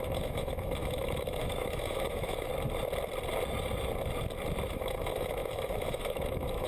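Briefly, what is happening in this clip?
Loud, steady riding noise of a downhill mountain bike rolling over a dirt and gravel trail: tyre roar and rattling of the bike, picked up by a camera mounted on the handlebars.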